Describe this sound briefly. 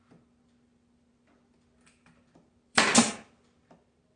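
Pneumatic nail gun firing staples into a wooden hive bottom-board frame.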